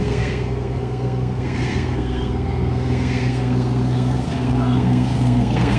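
A steady low hum of a motor vehicle engine running.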